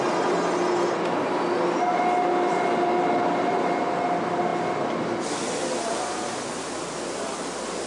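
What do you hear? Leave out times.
A Hawker Siddeley H5 subway train pulling into an underground station: a loud rush of wheels and motors as the cars run in along the platform, easing off as the train slows and stops.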